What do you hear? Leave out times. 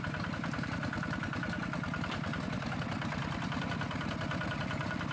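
Single-cylinder diesel engine of a two-wheel walking tractor running steadily with a rapid, even chug, gradually getting a little louder.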